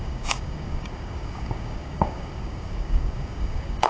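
Walther P22 .22 LR pistol being handled after a failure to eject, with a sharp click about half a second in and a lighter click about two seconds in, then a single shot near the end, the loudest sound.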